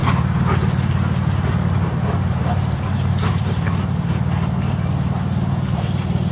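Rustling and light ticks of movement through tall grass as a person walks with dogs, over a steady low hum.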